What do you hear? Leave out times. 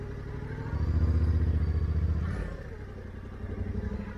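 Yamaha Ténéré 700's parallel-twin engine running under way, mostly at light steady throttle.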